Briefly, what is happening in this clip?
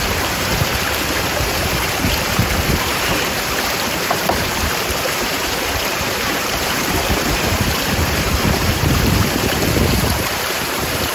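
Shallow rocky creek running steadily over stones. A few sharp clicks stand out.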